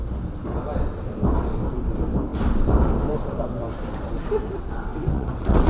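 Boxers' feet thudding and shuffling irregularly on the ring canvas, with gloves landing during an exchange, under the low voices of spectators in the gym hall.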